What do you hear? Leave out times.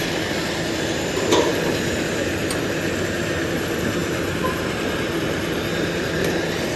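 Heavy machinery running steadily, with scattered metal clanks and knocks from curved steel roof panels being handled.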